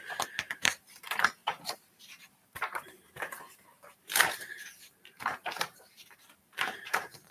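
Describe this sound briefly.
Pages of a spiral-bound paper book being turned by hand: a quick run of paper rustles and flaps at irregular intervals, with short pauses between.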